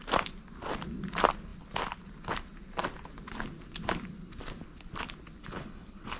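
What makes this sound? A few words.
footsteps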